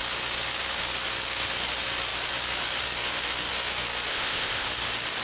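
The last note of a wireless doorbell's chime dies away in the first moment, leaving a steady hiss with a low hum underneath.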